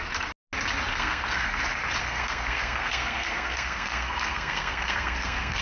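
Many neighbours clapping together from the windows and balconies of surrounding apartment buildings, a dense, steady applause of many hands. The sound cuts out completely for a moment about half a second in.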